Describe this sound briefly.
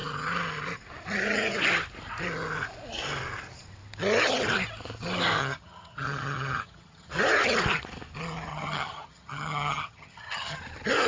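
Entlebucher Mountain Dogs play-growling as they tug on a toy: a steady run of short growls, one after another, the playful growling of a tug-of-war game.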